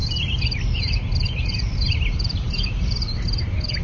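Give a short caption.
Woodland birds singing, with many quick chirps that rise and fall in pitch, over a high note repeated steadily and a low rumble.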